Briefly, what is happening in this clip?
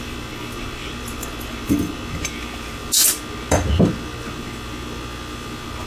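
Low room hum with brief handling sounds from things being moved on a jeweler's workbench.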